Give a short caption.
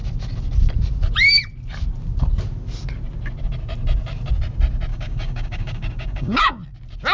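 Keeshond puppies panting quickly and steadily.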